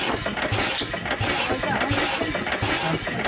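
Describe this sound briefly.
1880 Payne & Son horizontal steam engine running on steam.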